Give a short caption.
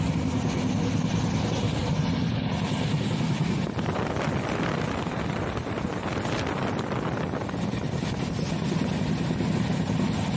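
Indian Railways passenger train running: the steady rumble of the coach and its wheels on the track.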